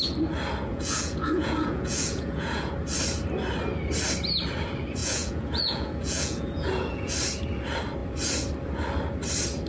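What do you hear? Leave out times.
Fast, rhythmic pranayama breathing.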